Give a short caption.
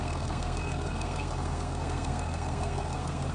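Turbocharged six-cylinder diesel engine of a JCB 210 excavator idling steadily, a constant low rumble.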